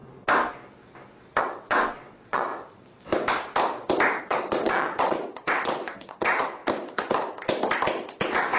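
A slow clap: single hand claps about a second apart, then from about three seconds in more people join and the clapping quickens into scattered applause.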